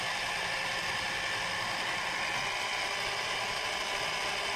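Small electric motor of a tornado tower toy whirring steadily, spinning the water into a vortex, heard as an even hiss.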